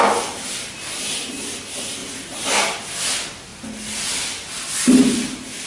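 Whiteboard duster rubbing across a whiteboard in a series of wiping strokes, with two louder thumps about a third of half a second in and about four and a half seconds in.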